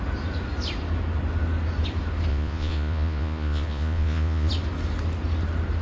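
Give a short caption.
Birds chirping outdoors.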